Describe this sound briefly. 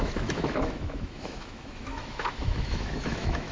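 Electric mountain bike being ridden down a dirt trail: continuous tyre and rushing noise with the bike clattering and knocking over bumps, the level rising and falling with the terrain.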